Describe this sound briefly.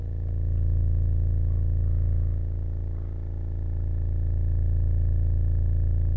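American Bass XFL 12-inch subwoofer playing a 28 Hz test tone free air, out of its box: a steady deep drone with a buzzy stack of overtones.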